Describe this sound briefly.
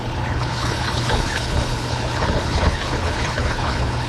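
A wooden spoon stirring and breaking up ground meat in a watery sauce in a wok: wet stirring and scraping with small knocks against the pan.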